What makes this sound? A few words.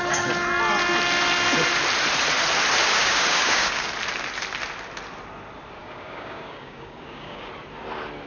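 trumpet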